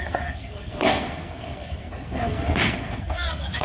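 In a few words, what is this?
fireworks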